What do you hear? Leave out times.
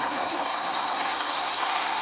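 1982 Phillips gun drilling machine running.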